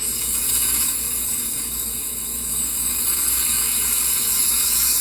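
Oxy-fuel torch hissing steadily while heating a carbide-tipped saw blade to braze in new carbide tips. About a quarter second in the hiss jumps much louder as the torch is turned up, its flame going from yellow to blue.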